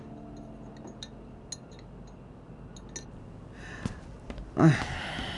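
A few faint, light clinks, like cutlery on plates at a dinner table, spread over the first three seconds, then a short rustling burst and soft hiss near the end.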